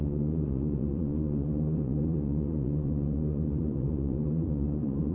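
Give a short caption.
Steady cabin noise of an Airbus A320 airliner in cruise, heard from a window seat: an even, deep rumble of the engines and rushing air.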